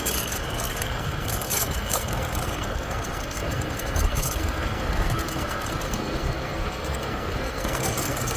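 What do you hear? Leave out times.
Motor scooter ridden slowly along a rough dirt and gravel road: a steady low engine and road rumble with rattling over the bumps, and wind rushing past.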